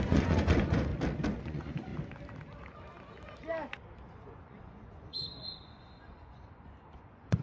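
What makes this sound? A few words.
football crowd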